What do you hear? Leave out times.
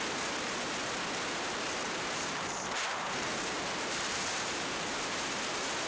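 Light aircraft in flight: a loud, steady rush of wind and engine noise.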